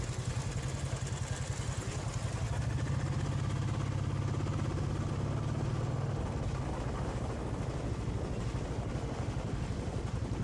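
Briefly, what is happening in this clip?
Royal Enfield Classic 350's single-cylinder engine running steadily while the motorcycle is ridden along a road, with road and wind noise over it.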